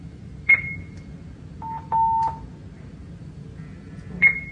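Handheld police two-way radio beeping: a click with a short high beep, then two lower beeps, a short one and a longer one, about two seconds in, and another click with the high beep near the end.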